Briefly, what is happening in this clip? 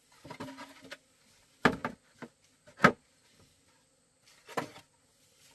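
Irregular knocks, taps and clatter of objects being handled, some sharp and loud, with no steady rhythm. A faint, steady high hum lies underneath.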